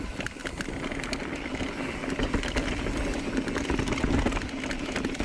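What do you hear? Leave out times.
Mountain bike rolling over rough trail: tyres crunching and the bike rattling and knocking over bumps, with wind rumbling on the microphone.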